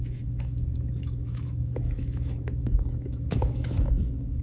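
A person faintly chewing a bite of a white-bread sandwich, with small scattered mouth clicks, over a steady low room hum.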